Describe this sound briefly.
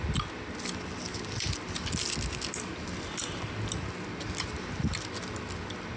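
A person chewing a piece of candy close to the microphone, with irregular clicks and smacks.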